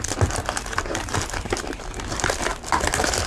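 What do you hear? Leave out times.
Trading-card pack wrappers crinkling and tearing as packs of 2013 Panini Prizm Baseball are ripped open and the cards handled, in irregular crackling bursts.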